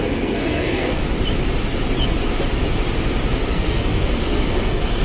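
Steady rushing roar of a fast mountain river flowing over rocks, growing a little louder about a second in.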